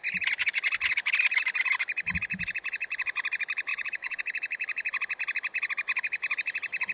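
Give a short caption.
Juvenile three-toed woodpecker calls.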